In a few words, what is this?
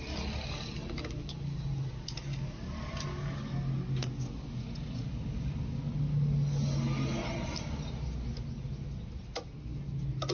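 screwdriver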